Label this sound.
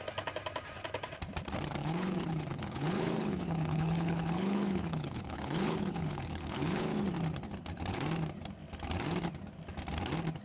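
boat engine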